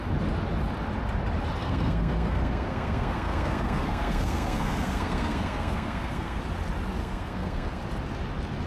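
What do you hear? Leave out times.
Steady city road traffic: the continuous rumble of passing cars, buses and trucks.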